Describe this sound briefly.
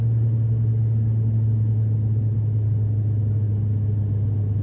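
Cabin noise of an ATR 72-500 turboprop climbing out after take-off: a loud, steady low drone from the Pratt & Whitney PW127 engine and six-blade propeller just outside the window.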